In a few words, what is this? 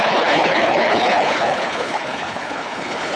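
ocean waves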